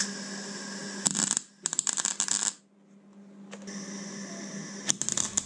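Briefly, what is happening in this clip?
MIG welder arc crackling and spitting as it tack-welds mild steel plates, in four separate bursts.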